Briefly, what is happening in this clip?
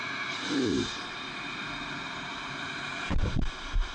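Cordless electric air duster's motor blowing with a steady hiss and whine.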